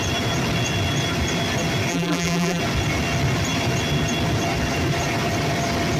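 Helicopter in flight heard from inside the cabin at the open door: loud, steady engine and rotor noise with a deep rumble and a thin, steady high whine over it.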